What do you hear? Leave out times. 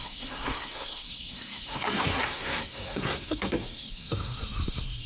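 A hooked carp thrashing and splashing at the water's surface right beside a canoe, with irregular knocks and bumps against the hull.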